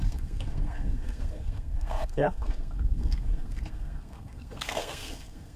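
A low rumble on the microphone, then a brief splash with a hiss of spray about five seconds in as a hooked bass thrashes at the surface on a bent rod.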